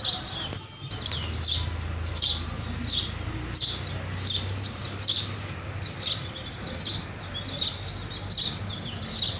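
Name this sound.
house sparrow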